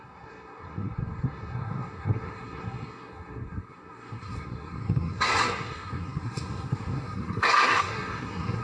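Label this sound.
truck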